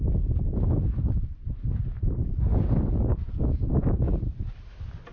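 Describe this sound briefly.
Wind buffeting the microphone in a loud, low rumble.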